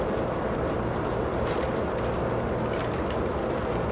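Steady low hum of engine-room machinery, with a few faint crackles of a plastic bag being handled.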